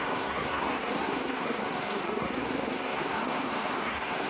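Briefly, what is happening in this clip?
Helicopter running on a ship's flight deck, its rotor and turbine making a steady, unbroken noise with a constant high whine over it.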